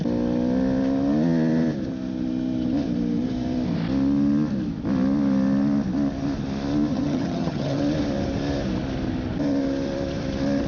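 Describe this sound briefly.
Suzuki RM-Z four-stroke motocross bike engine revving hard as it is ridden, its pitch rising and dropping back again and again.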